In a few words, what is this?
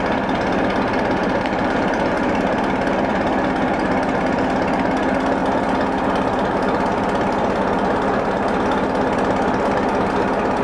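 tractor engine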